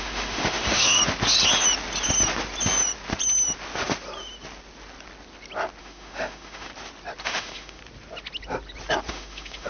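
Giant mole rat squeaking: a quick series of short, high, slightly falling squeaks from about a half to three and a half seconds in, while it fights off an Ethiopian wolf digging at its burrow. Scattered scratching and rustling of the wolf's paws and muzzle in dry soil and grass.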